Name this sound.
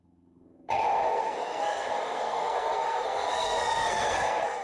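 miter saw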